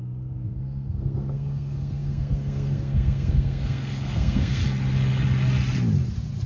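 Minivan engine running on canola oil in place of motor oil as the van drives up and passes close by. The engine note and tyre noise grow louder as it approaches, the pitch drops slightly as it goes past about six seconds in, and then it fades, with scattered knocks and clunks along the way.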